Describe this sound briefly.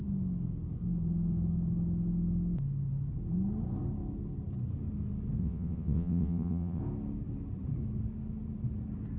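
Dodge Challenger R/T's 5.7-litre HEMI V8 heard from inside the cabin at highway speed, over tyre noise on a wet road.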